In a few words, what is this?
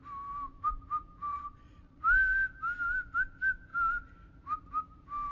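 whistling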